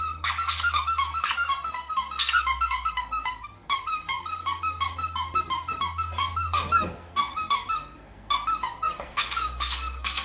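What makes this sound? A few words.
squeaky toy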